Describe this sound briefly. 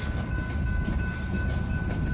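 Freight cars of a slow manifest train rolling past: a steady rumble of steel wheels on rail, with a faint steady high tone running through it.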